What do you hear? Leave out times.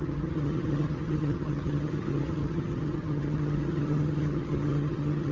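Inside a moving passenger train.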